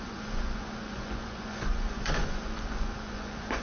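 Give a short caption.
Several separate clicks of computer keys at irregular intervals.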